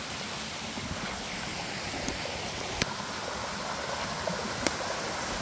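Steady outdoor rushing noise with two sharp clicks, about two and a half and four and a half seconds in.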